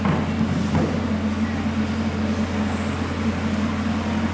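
A steady low hum, like a motor running, with two faint knocks about a third of a second and a second in.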